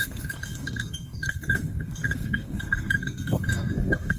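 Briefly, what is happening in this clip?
Small bell on a hunting hound's collar, ringing in quick, uneven pulses as the dog moves through the brush.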